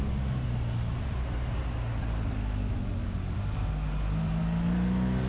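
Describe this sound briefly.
BMW R 1300 GS boxer-twin engine heard from the rider's seat, repeatedly rising in pitch under acceleration and dropping back as it shifts or eases off, over steady wind and road noise.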